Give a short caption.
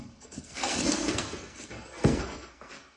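Cardboard appliance box being moved and handled: scraping and rustling.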